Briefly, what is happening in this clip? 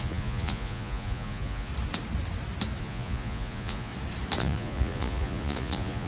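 Light rain with scattered single drops ticking irregularly on a wet tabletop, over a steady low rumble.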